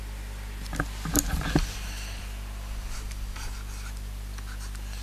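Pen scratching and tapping on a writing surface in short strokes as a letter is written, mostly about a second in, with a few more strokes a little later. A steady low electrical hum runs underneath.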